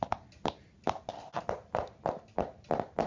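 Clip-clop hoofbeats of horses moving off: a string of sharp taps, about three a second, getting louder toward the end.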